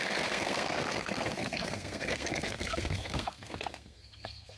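Chicken feed pouring out of a container onto the ground, a loud rushing hiss that tails off about two seconds in. Then scattered quick clicks and taps of hens pecking at the spilled grain.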